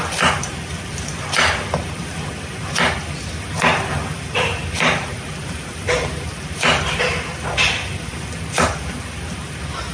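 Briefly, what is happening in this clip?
Cleaver slicing carrot on a wooden cutting board.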